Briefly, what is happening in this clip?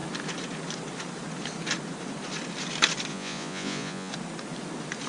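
Cats eating food from a small plastic tray: scattered small clicks and taps.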